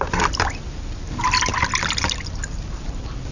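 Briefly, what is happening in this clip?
Water sloshing and splashing in a plastic basin as gutted fish are rinsed by hand.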